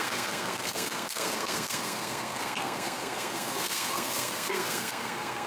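Supermarket background hubbub, steady and without speech, broken by a few sharp clicks and knocks, three of them louder, from produce and crates being handled.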